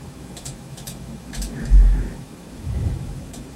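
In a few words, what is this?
computer clicks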